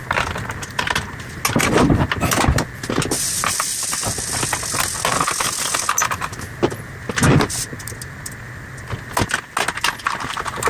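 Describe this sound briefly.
Scattered metallic clicks, clinks and knocks as a hi-fi receiver's front panel and sheet-metal cover are handled and fitted back on during reassembly.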